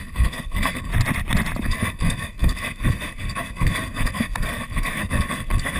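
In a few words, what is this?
footsteps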